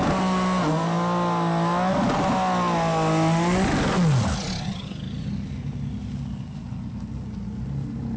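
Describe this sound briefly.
Nissan GT-R drag car's twin-turbo V6 revving repeatedly, its pitch swinging up and down.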